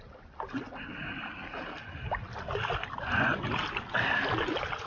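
Small waves splashing and lapping against shoreline stones in uneven surges, with a few sharp clicks.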